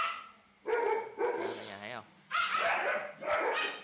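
A dog vocalizing in three bursts, the longer two each lasting about a second.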